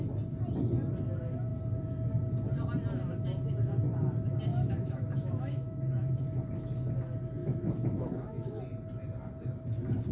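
Running noise heard from inside the passenger car of an ETR 700 Frecciarossa electric train moving at speed: a steady low rumble with scattered light clicks from the wheels on the track. A thin steady whine runs along with it and stops near the end.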